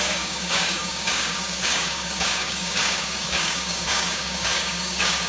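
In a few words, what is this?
steam locomotive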